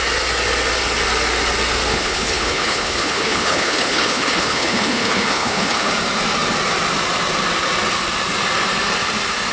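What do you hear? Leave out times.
Steam hissing steadily and loudly from Isle of Man Railway No. 4 Loch, a Beyer Peacock 2-4-0T steam locomotive standing in steam.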